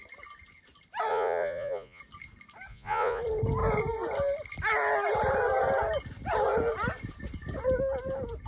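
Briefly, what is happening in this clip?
A pack of Ariégeois scent hounds baying on a wild boar, giving drawn-out, wavering howls in spells.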